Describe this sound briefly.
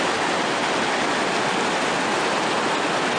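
Steady rush of a shallow, stony river running over rapids and riffles.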